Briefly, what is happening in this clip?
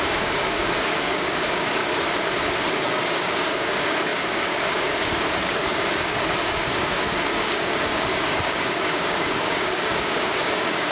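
Mountain river rushing steadily over granite slabs and through a small white-water chute.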